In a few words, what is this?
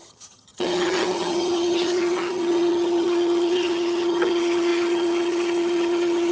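vacuum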